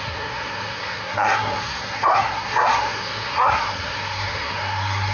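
A dog barks four times in short, sharp barks over the steady low hum of an approaching diesel multiple unit, a Great Western Railway Turbo. The train's drone grows louder near the end.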